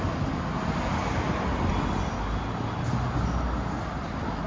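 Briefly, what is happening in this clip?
Steady street traffic from cars and buses passing on a busy city road.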